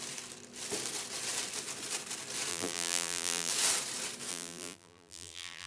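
Plastic shopping bags rustling and crinkling as groceries are unpacked from them, loudest about three and a half seconds in and stopping abruptly about four and a half seconds in.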